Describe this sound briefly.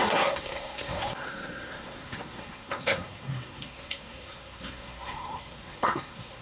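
Water splashing and trickling amid many small clicks and knocks.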